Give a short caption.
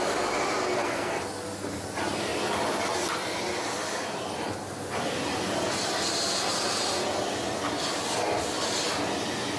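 Canister vacuum cleaner running, its floor head pushed back and forth over a rug, the noise swelling and easing with each stroke.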